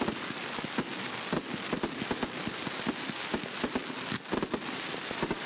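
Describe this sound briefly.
Jorge JW-417 100-shot, 30 mm fireworks cake firing in rapid, constant succession, the launch thumps and shell bursts overlapping.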